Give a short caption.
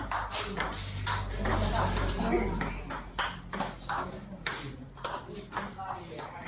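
Table tennis ball in a doubles rally, a long run of sharp clicks as it is struck by the paddles and bounces on the table, with voices in the background.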